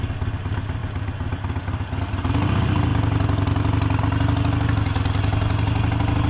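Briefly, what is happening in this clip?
Motorcycle engine running while riding.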